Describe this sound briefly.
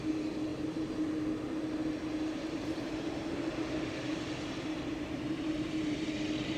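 Boeing 787-9 jet engines running at taxi power, heard from the side of the runway: a steady rushing noise with a constant hum.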